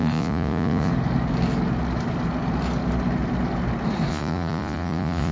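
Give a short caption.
Boat motor running steadily.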